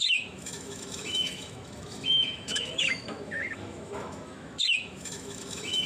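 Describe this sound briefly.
Small birds chirping.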